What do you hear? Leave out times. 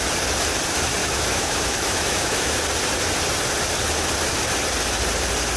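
Shallow, rocky creek rushing over stones in small rapids: a steady, unbroken rush of water.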